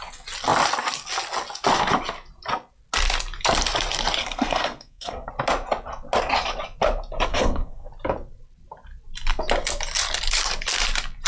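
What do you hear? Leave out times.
Foil trading-card pack wrappers being torn open and crinkled by hand: irregular crackling rustles that come in several bunches, with quiet gaps between.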